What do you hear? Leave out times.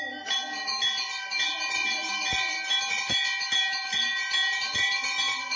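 Temple bells rung rapidly and without a break, a fast run of metallic strikes over a steady ringing tone, during worship before the deity's shrine.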